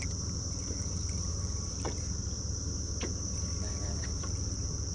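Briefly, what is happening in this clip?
Steady high-pitched drone of an insect chorus, unbroken throughout, over a constant low rumble, with a few faint ticks.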